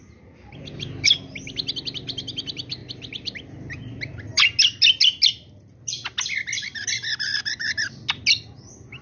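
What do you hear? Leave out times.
Caged kecial kombok (cucak kombok) songbird singing: bursts of sharp, high chirps and rapid trilled phrases, separated by short pauses.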